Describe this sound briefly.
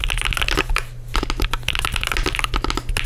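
Fast continuous typing on an Iqunix EZ63 keyboard with Gateron Jade Pro magnetic Hall-effect switches, PBT Cherry-profile keycaps and an aluminium case: a dense run of keystroke clacks, broken by a few short pauses.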